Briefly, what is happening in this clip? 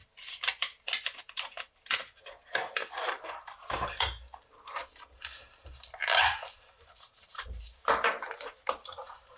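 Plastic case of a USB-C laptop dock being handled and fitted back together: scattered clicks, rubs and scrapes of plastic parts.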